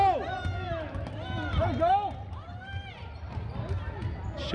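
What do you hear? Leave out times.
Basketball dribbling on a hardwood gym floor during a game, with voices of players and spectators echoing in the gym.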